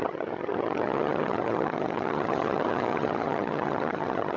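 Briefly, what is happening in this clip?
Arno Silence Force 40 cm 126 W floor fan running at top speed, a loud, steady rush of air from its blades blowing straight at the microphone.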